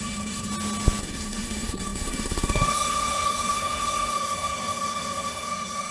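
Cessna 182T's stall warning horn sounding on short final: a quickening flutter about two seconds in that settles into a steady reedy tone, over a low steady hum. The horn warns that airspeed is getting close to the stall.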